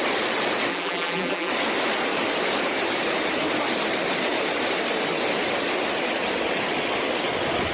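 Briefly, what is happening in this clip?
Steady rushing of a mountain waterfall cascade pouring over granite slabs: an even, unbroken roar of white water.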